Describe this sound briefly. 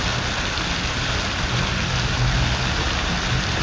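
Heavy rain pouring onto an asphalt street, a steady dense hiss.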